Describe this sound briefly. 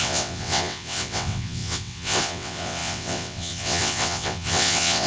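Redcat Gen7 RC rock crawler tumbling over among boulders, its electric motor and gears whirring in spurts while its body and tyres clatter and knock against the rocks.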